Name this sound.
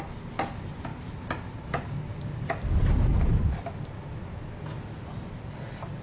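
knife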